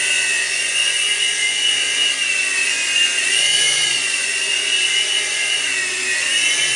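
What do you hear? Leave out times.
Revell Rotobot three-channel micro RC helicopter flying: a steady high whine of its small electric motors and whirring rotors, the pitch wavering gently up and down.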